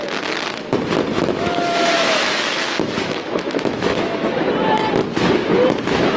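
Fireworks display: aerial shells bursting with sharp bangs every second or so, over a continuous crackling of glittering stars.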